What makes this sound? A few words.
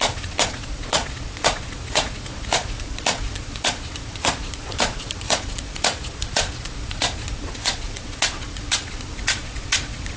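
airsoft pistol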